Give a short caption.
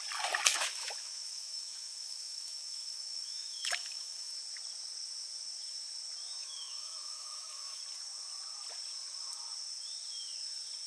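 Steady high-pitched drone of insects.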